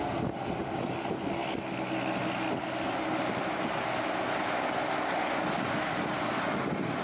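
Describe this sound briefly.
Road train's heavy diesel truck engine running steadily, over road and wind noise.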